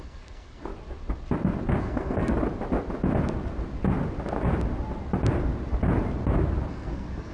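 Aerial firework shells bursting in a quick series of sharp bangs, one or two a second, each trailing off in a short echo; the bangs start about a second in.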